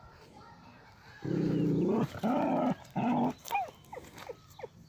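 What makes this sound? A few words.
dog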